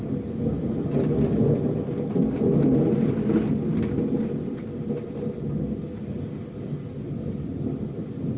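Rolling thunder from a spring thunderstorm, a low rumble that swells to its loudest about two to three seconds in and then fades away, over steady rain.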